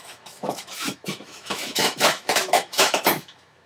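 Rubbing and rustling of foam packaging inside a cardboard box as parts are worked loose and lifted out, a run of short scrapes that stops near the end.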